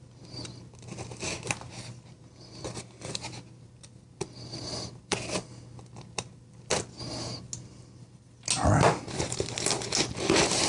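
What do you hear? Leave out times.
A folding knife's blade slitting the packing tape on a cardboard mailing box, in short irregular scraping and tearing strokes with pauses between.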